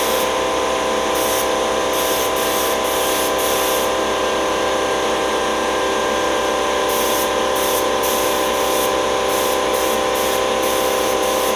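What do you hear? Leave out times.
Compressed-air paint spray gun hissing as it sprays.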